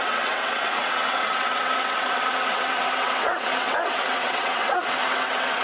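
Electric hair dryer running steadily with a high motor whine and a rush of air, dipping briefly three times in the second half.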